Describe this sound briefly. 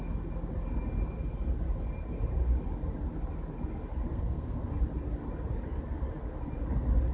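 Car road noise while driving: a steady low rumble of tyres and engine, heard from inside the moving car.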